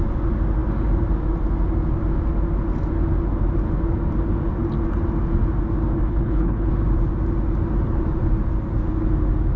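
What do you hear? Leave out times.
Infiniti Q50 driving at highway speed: steady engine and tyre-on-road rumble with an even hum, no revving or shifts.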